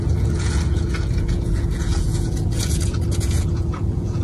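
Soft mouth-closed chewing of a burger, with faint scratches and clicks from the paper napkin held around it, over a steady low hum.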